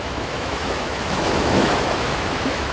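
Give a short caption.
Sea waves washing in on the shore.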